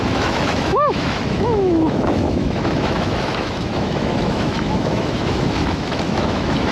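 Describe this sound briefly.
Wind rushing over the microphone together with the hiss and scrape of skis sliding over groomed, tracked snow during a downhill run.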